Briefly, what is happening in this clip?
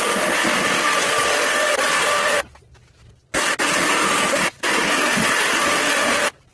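Cordless jigsaw fitted with a scroll blade cutting 3/4-inch XPS foam board.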